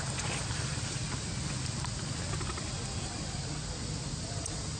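Steady outdoor background hum with faint crackles of dry leaf litter as a baby macaque paws through it, and one sharp click near the end.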